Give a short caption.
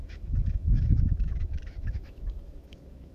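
Chukar partridges calling in short, rapid clucking notes, faint and repeated.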